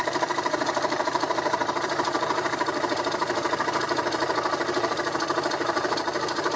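Hegner variable-speed fret saw (scroll saw) running at a slow setting, its blade stroking up and down in a steady, fast rhythm as it cuts a curve through a wooden board.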